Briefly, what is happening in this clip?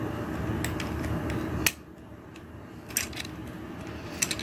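Hard plastic clicks and snaps of a Transformers Studio Series Blitzwing action figure being handled, its parts and weapon pegged and clicked into place.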